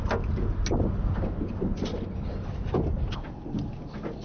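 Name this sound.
motor hum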